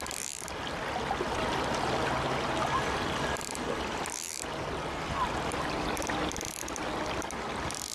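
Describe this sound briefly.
Hardy Ultralite CC 1000 fly reel ratcheting in repeated short bursts of clicking while a hooked chub is played on a light 2-weight rod. A steady rush of shallow river water runs underneath.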